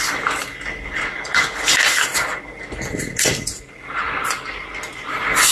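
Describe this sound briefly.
Kraft-paper book envelopes rustling and crinkling as they are handled and moved about on a desk, with a few sharp taps and knocks spread through.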